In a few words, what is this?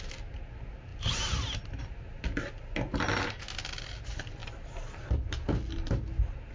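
cordless drill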